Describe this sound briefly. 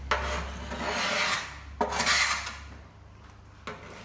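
A small steel scraper blade is drawn over the steel skin of a VW Beetle engine lid, scraping off paint softened by chemical paint stripper.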